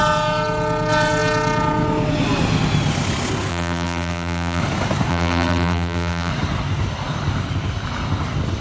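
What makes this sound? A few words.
train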